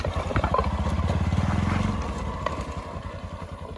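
Bajaj Pulsar NS200's single-cylinder engine pulling away over loose rocky ground, fading steadily as the bike moves off, with a few sharp clicks in the first second.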